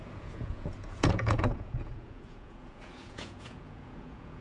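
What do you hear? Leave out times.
Handling noise.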